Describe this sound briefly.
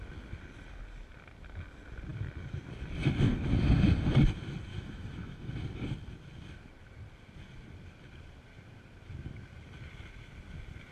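Skis sliding and carving on packed snow: a scraping hiss that swells with the turns, with wind rumbling on the microphone.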